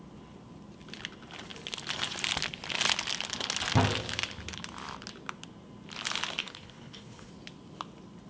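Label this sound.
plastic bag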